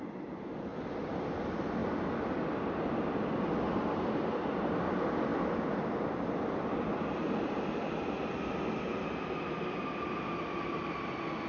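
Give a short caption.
Seoul Line 9 subway train running through the underground station: a steady rumble of wheels on rail, with a high whine that slowly falls in pitch.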